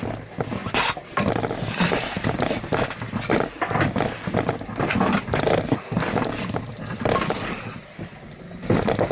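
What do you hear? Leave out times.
Irregular knocks, clicks and rustling from equipment being handled and adjusted close to the microphone.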